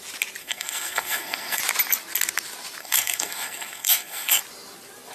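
A handful of sharp metallic clicks and clinks as a threaded steel rod is handled inside a brass air-hose quick coupler. The loudest clicks come in the second half, a little under a second apart.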